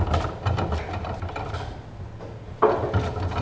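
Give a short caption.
Raw beef slices and sheets of fat being laid onto a vertical döner skewer and pressed down by hand.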